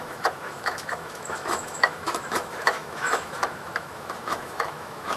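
Hand can opener cutting through the thin steel lid of a sealed Soviet surplus ammunition tin, making irregular sharp clicks about three a second as it is levered along the edge.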